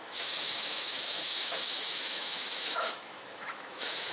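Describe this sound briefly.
Gravity-feed paint spray gun, run on compressed air, hissing as it sprays paint in long blasts.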